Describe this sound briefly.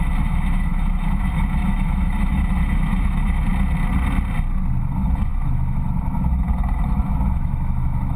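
A Harley-Davidson Road King motorcycle's engine running steadily at low road speed.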